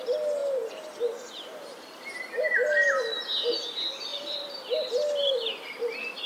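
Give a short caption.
Several birds calling together.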